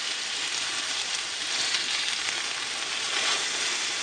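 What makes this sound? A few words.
frying pork chops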